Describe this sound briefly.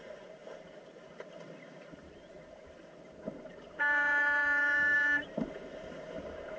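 Underwater rugby referee's signal horn heard through the water.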